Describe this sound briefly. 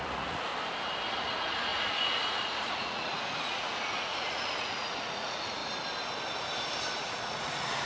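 Boeing 767 twin jet engines on landing.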